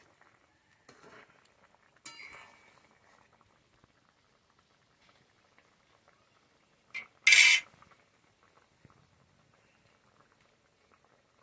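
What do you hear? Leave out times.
Fish curry boiling hard in a metal kadai, a steady faint bubbling and fizzing. A few short knocks and scrapes of a steel ladle against the pan sound over it.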